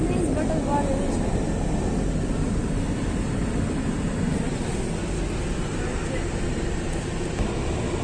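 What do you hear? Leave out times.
Steady road and engine noise of a moving car, heard from inside the cabin, at an even level throughout.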